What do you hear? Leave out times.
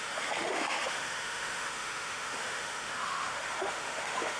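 Hooked peacock bass splashing and thrashing at the lake surface several times as it is fought, over a steady background hiss.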